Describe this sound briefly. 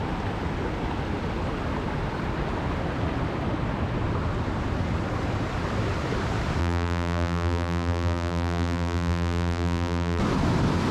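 Rushing water of a waterfall and the rocky stream below it.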